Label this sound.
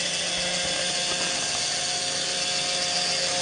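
electric motor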